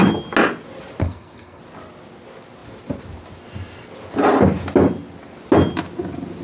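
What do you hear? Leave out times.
A mallet striking the axle hub of a cultipacker to take it apart.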